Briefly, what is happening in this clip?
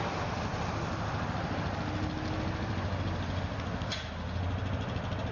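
Road traffic and vehicle engines close by: a steady low rumble of motors and tyres.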